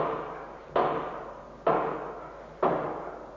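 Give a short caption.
Clattering of the grinding gear in an 1865 tower windmill, the wooden shaking shoe that feeds grain between the stones.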